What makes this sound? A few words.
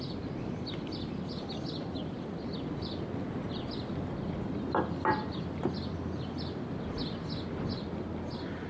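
bird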